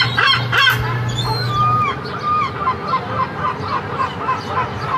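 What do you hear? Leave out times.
Seagulls calling.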